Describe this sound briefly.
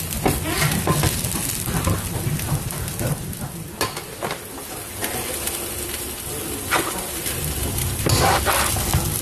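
Pupusas sizzling faintly on a nonstick electric griddle as their cheese filling bubbles and oozes out.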